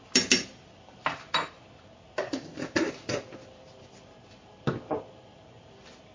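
A metal spoon clinking against a stainless steel stockpot of soup: sharp clinks in small groups, two pairs, then a quicker run, then one more pair.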